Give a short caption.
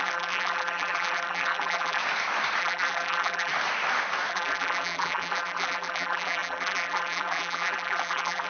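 Audience applauding after a reading, a dense steady clapping that starts abruptly and keeps on without letting up.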